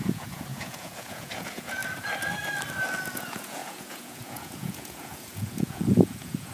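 Hoofbeats of a ridden Quarter Horse mare on soft arena dirt, dull thuds that are loudest as she passes close at the start and again about five and a half seconds in. A short, steady high call sounds briefly about two seconds in.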